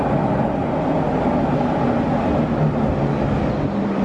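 Toei Oedo Line subway train running along the platform at speed behind the platform screen doors: a steady, loud rumble with a low motor hum.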